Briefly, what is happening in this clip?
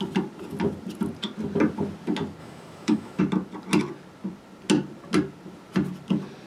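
Irregular metallic clicks and ticks of a screwdriver and an adjustable wrench working the clamp screws of a saddle valve on copper pipe, tightening it down.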